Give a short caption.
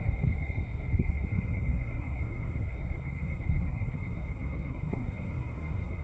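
Steady high-pitched trill of insects, most likely crickets, pulsing rapidly without a break, over a low rumble of wind on the microphone.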